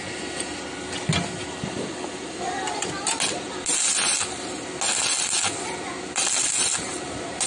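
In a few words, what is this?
arc welder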